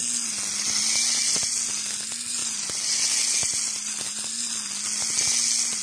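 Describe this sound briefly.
Electric string trimmer with a triple nylon line cutting through dense barley and oat cover crop.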